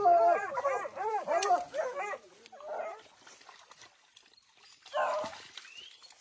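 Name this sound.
dog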